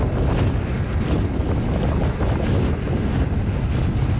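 Steady wind buffeting an action camera's microphone on a road bike moving at speed.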